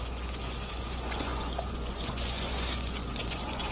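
Sausage chunks in a beer, honey and pepper-jelly sauce sizzling and bubbling faintly in a hot skillet, over a low steady hum.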